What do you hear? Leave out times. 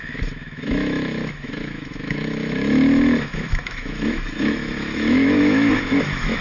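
Enduro motorcycle engine revving and easing off as it is ridden hard, heard from the rider's helmet.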